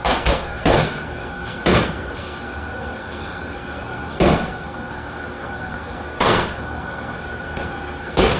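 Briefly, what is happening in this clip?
Boxing gloves punching a hanging heavy bag: sharp slaps in quick combinations of two to four hits with short pauses between.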